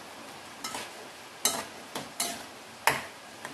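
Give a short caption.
A spoon clinking against the sides of a small stainless-steel saucepan while stirring seasoning into yam pieces and their cooking water.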